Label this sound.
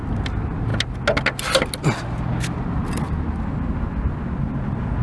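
charging connector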